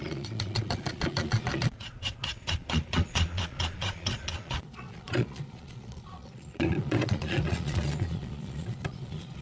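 Metal wire whisk beating eggs and flour into batter in a wooden bowl: faint, rapid ticking of the wires against the bowl, in several quick runs with short breaks between them.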